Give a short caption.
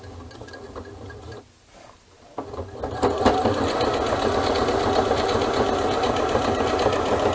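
Janome C30 sewing machine stitching an overcasting stitch along a fabric edge.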